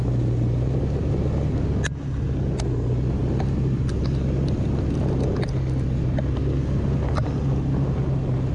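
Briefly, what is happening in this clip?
Toyota FJ Cruiser's 4.0-litre V6 running at low, steady revs while crawling through snow, heard from low beside the front wheel. The tyres crunch through the snow, with scattered sharp clicks of snow and grit striking the underbody.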